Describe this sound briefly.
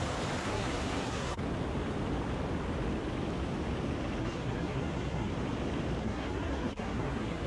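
Water spilling over a low river dam just below the microphone: a loud, steady rush of whitewater.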